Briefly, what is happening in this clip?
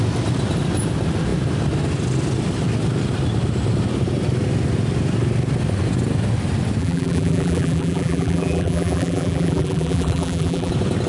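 Steady din of dense, crawling traffic in a jam: many engines running together, with no single vehicle standing out.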